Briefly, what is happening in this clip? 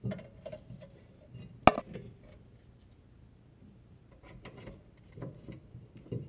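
Ratchet wrench clicking in runs as the rear brake caliper bracket bolts are driven in, with scattered clinks of metal parts being handled.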